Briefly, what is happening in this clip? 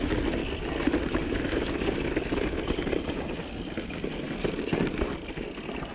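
Mountain bike riding down a dirt singletrack, with tyre noise and wind rush heard from a rider-mounted camera. A steady rushing sound with a low rumble, broken by a few short knocks from the bike over the trail.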